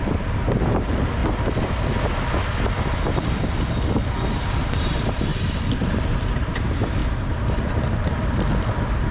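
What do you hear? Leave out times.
Wind buffeting the microphone of a camera riding along on a road bicycle, a steady low rumble with the hiss of tyres on the road.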